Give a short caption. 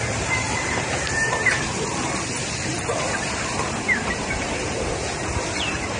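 Scattered short bird chirps and a few faint clicks over a steady low hum of shed ambience.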